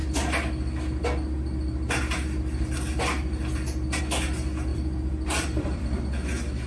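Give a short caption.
Laundry machine running: a steady motor hum with irregular clicks and knocks from inside the drum.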